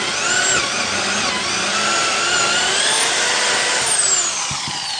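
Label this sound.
chainsaw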